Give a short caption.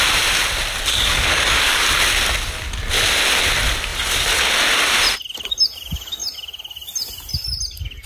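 A rake sweeping through dry leaves in two long rustling strokes.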